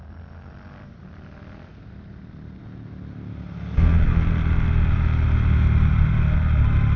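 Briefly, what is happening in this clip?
Motorcycle engine running on the move, with road and wind noise, its pitch rising and falling with the throttle.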